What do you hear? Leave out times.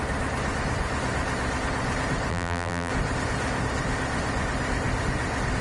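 Engine of a river passenger boat running steadily under way, a constant low drone with no change in speed.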